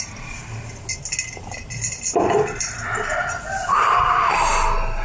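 Small sipping clicks from drinking through a straw, then one sharp knock about halfway through as the plastic bottle is set down, followed by a breathy noise near the end.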